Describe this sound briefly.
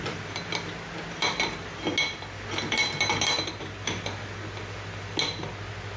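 Irregular metallic clinks and taps as a metal disc is fitted by hand onto the jaws of a small lathe's three-jaw chuck, over a low steady hum.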